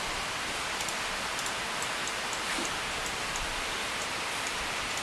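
Steady microphone hiss with a few faint, scattered clicks of a computer mouse.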